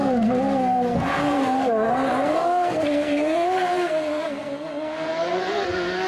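Hillclimb racing car's engine at high revs, its pitch dipping and rising again and again as it lifts off and accelerates through bends. It gets a little quieter in the second half.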